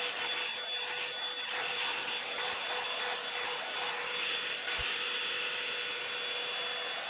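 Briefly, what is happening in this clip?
Revlon One-Step Hair Dryer and Styler (paddle-brush model) running on its highest setting: a steady rush of air with a high motor whine.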